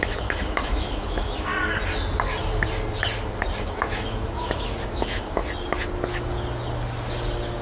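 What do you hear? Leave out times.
A small whittling knife being stropped on a leather paddle strop loaded with green honing compound: quiet strokes of the blade along the leather with irregular light ticks as it is turned and set down at each pass.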